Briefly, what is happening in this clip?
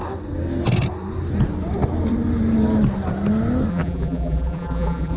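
Drift cars' engines running and revving on the starting grid, mixed with voices.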